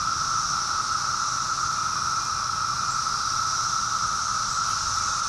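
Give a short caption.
A dense chorus of many cicadas: an unbroken, even drone with a fainter, higher hiss above it that swells a little now and then.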